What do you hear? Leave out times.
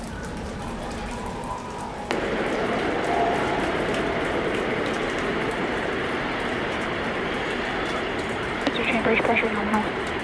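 The 33 methane-fuelled Raptor engines of SpaceX's Super Heavy booster firing at full thrust through liftoff and ascent, heard as a dense, even rumble.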